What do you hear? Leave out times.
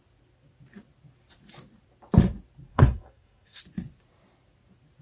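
Handling knocks and taps as the opened cordless drill's plastic housing is moved and set down on a hard work surface. There are several short sharp knocks.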